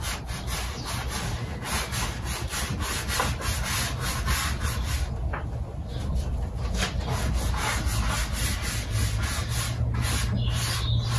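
Paintbrush scrubbing powder paint onto a large sheet of paper in quick back-and-forth strokes, about three or four a second, easing briefly about halfway through.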